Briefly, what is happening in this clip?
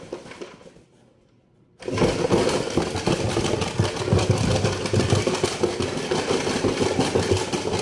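Homemade cardboard washing machine running, its drum spinning with loose objects knocking and rattling inside.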